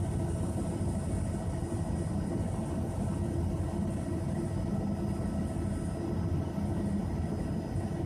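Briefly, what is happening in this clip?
Helicopter in steady cruising flight, heard from inside the cabin: a constant drone of rotor and engine with a thin high whine over it.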